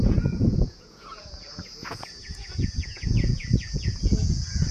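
Steady high insect drone with a bird giving a quick run of repeated falling chirps about two seconds in. Loud low rumbling thumps come near the start and again in the second half.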